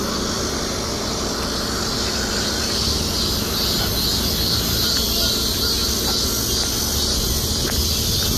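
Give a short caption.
Steady high-pitched chorus of insects in the surrounding trees and brush, over a low rumble.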